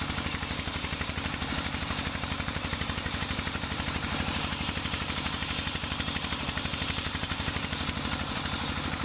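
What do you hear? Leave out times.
Engine-driven homemade circular saw bench running steadily as its blade rips lengthwise along a coconut-wood beam.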